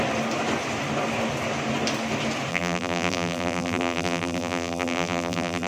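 Heavy rain falling steadily, a continuous even wash of noise, with occasional sharp ticks of drops striking nearby.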